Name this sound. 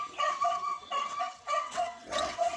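animal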